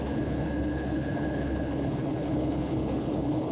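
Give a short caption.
Jet airliner cabin noise in the climb after takeoff: a steady engine drone and rushing airflow heard from inside the cabin, with a faint high whine that wavers slightly in pitch.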